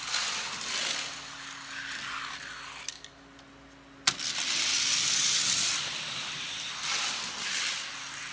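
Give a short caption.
Die-cast toy cars rolling down a plastic gravity race track, heat after heat.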